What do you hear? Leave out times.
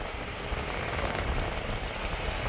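Truck driving on a rough stretch of road: a steady low rumble of engine and tyres.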